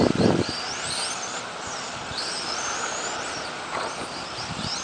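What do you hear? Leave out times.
Radio-controlled touring cars racing, their motors giving short high whines that rise and fall as they pass. Sharp single beeps from the lap-counting system sound now and then, each time a car crosses the timing line.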